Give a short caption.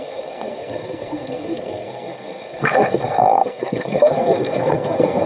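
Underwater sound picked up through a camera's waterproof housing: muffled water movement and bubbling that swells and fades, with scattered sharp knocks and clicks.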